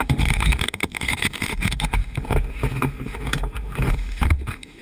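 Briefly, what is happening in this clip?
Underwater sound of a scuba diver breathing through a regulator.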